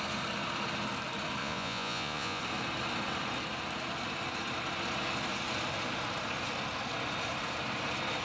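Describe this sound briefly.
Claas Jaguar 970 forage harvester's V8 engine and chopper running steadily under load as it chops tall sorghum, mixed with the engine of the tractor hauling the trailer alongside.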